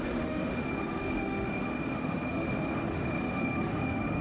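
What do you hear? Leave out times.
Fertagus Class 3500 double-deck electric multiple unit pulling out of the station.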